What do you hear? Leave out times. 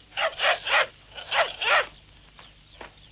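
German shepherd dog barking.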